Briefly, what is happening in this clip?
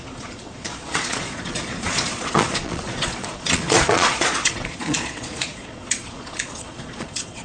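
Close-miked crunching and chewing of crispy fried chicken drumsticks.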